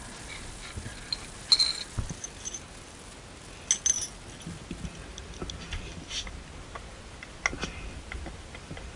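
Scattered clicks and light metallic clinks from hands handling an LED headlight bulb, its cardboard box and a pile of hand tools, loudest about one and a half and three and a half seconds in.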